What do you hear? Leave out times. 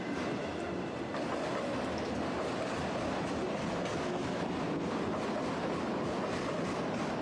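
Freight cars of a long mixed-freight manifest train rolling past close by: a loud, steady rumble of steel wheels on the rails with clickety-clack over the rail joints.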